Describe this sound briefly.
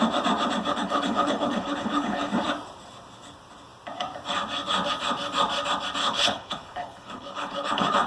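Small hand file rasping back and forth across a carved wooden piece, in quick short strokes.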